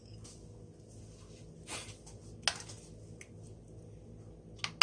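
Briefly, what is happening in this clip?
A metal spoon clinking and scraping against a bowl as a seasoning paste is spooned out onto the food: about seven sharp clinks spread through.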